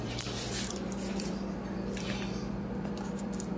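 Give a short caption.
A low steady electrical hum, with soft handling rustles and a few light clicks as a plastic jar is picked up and moved about.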